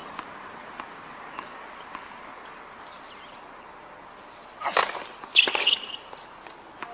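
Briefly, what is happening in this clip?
Tennis racket striking the ball.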